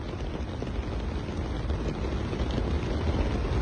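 Steady rain falling, an even hiss with a low rumble of wind, growing slightly louder.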